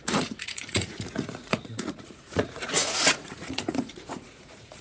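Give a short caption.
Cardboard shipping case being handled and opened by hand: scattered scrapes, rubs and light knocks of cardboard.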